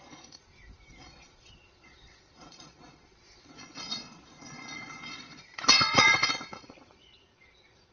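A long metal rod scraping and clinking against the ground and the wall, with a loud rattling scrape about six seconds in.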